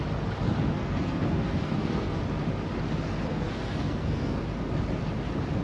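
Wind buffeting the microphone over water rushing and splashing along the hull of a motor cruiser under way, with a steady low rumble beneath.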